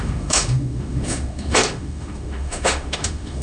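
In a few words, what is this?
knitting machine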